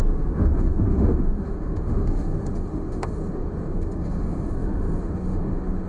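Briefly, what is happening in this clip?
Land Rover Discovery 4 crawling over a rutted dirt track in low range, heard from inside the cabin.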